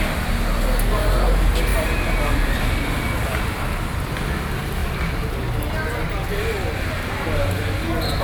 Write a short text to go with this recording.
at the Cinema entrance, Sony PCM D50 + Soundman OKM II